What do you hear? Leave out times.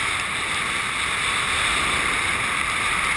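Wind rushing over the camera microphone of a rescuer slung on a long line beneath a flying helicopter, mixed with the helicopter's engine and rotor noise from above.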